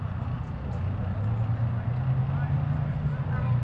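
Outdoor sports-field ambience: a steady low hum with faint, distant voices of players calling across the pitch.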